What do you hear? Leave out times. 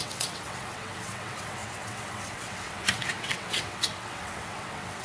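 Scissors snipping strips of patterned design tape.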